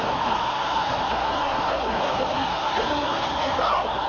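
TV match commentator speaking quickly over the steady noise of a stadium crowd as a counter-attack builds.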